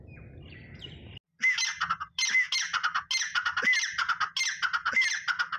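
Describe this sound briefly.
Grey francolin calling.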